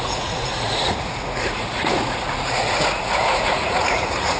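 Steady outdoor background noise with one sharp knock about two seconds in.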